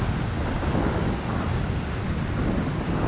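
Ocean surf breaking and washing up the beach in foamy whitewater, heard from right in the wash as a steady rushing noise, with wind buffeting the microphone.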